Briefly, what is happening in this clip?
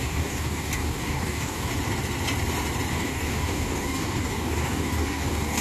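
Combine harvester's engine and threshing machinery running steadily under load while cutting crop.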